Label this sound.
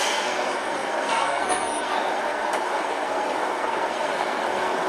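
diesel locomotive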